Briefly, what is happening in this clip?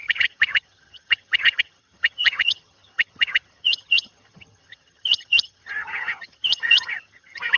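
Common quail calls used as a hunting lure to draw quail in: loud, short chirping notes repeated in quick clusters, with brief gaps between them.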